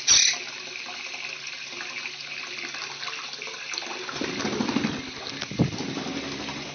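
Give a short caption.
Tap water running steadily into a bathroom sink while a quaker parrot bathes under it.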